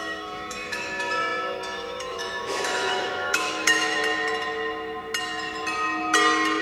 KADOC Chapel, Frederik Lintsstraat, Leuven, Belgium - Celeste Boursier-Mougenot Clinamen installation
Sound installation "Clinamen" by French artist Celeste Boursier-Mougenot in the chapel of KADOC research centre. The installation was part of the program for the Hear Here festival.
Vlaanderen, België / Belgique / Belgien